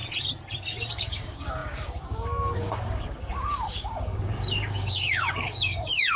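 Many birds at an animal market chirping and calling, with quick downward-sliding chirps and short arching whistles, over a steady low hum.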